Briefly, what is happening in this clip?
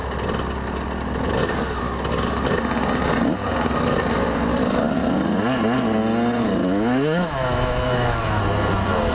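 Yamaha YZ125 two-stroke dirt bike engine, heard on board, revving up and down again and again as it is ridden through the gears.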